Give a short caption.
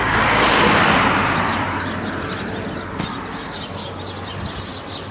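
A dawn chorus of many small birds chirping continuously in quick, overlapping high chirps.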